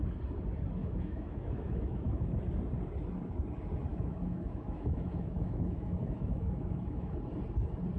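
Wind buffeting the microphone on the open top deck of a cruise ship under way: a steady low rumble that flickers in loudness.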